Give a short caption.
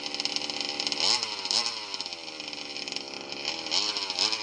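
Two-stroke petrol engine of a Rovan Baja RC buggy running on its freshly overhauled carburetor.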